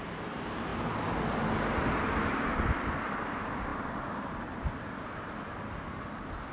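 A car passing by on the street: tyre and engine noise swells to a peak about two seconds in and fades away. Wind buffets the microphone, with a couple of short low thumps.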